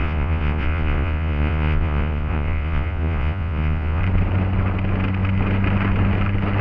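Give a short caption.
Motorcycle engine running steadily at cruising speed.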